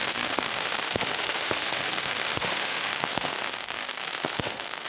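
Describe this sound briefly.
Xplode Crossfire crossette firework going off. A couple of short pops come first.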